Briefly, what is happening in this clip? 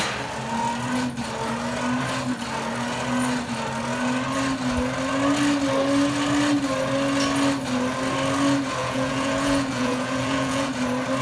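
Hand-cranked forge blower being cranked.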